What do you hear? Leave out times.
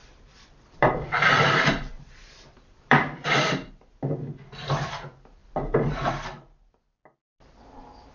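Wood sliding and rubbing against wood in four separate strokes. After a short break come light scratching and small ticks as a pencil marks plywood and a steel square and ruler are set against it.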